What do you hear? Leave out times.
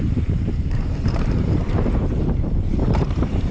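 Wind buffeting the microphone of a camera on a mountain bike riding fast downhill, with tyre rumble on the dirt trail and frequent knocks and rattles from the bike over bumps.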